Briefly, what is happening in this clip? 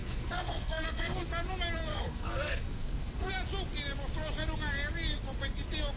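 People talking in a TV studio, over a steady low rumble.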